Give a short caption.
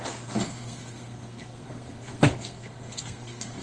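Wooden pepper mill being twisted to grind pepper.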